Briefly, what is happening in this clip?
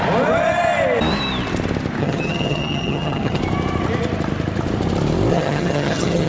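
Sherco trials motorcycle engine blipped in short revs that rise and fall in pitch as the bike is hopped and balanced across rocks, with a voice over the arena loudspeakers running alongside.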